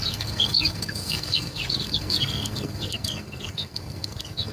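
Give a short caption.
Young Polish chickens peeping: many short, high, falling cheeps in quick succession.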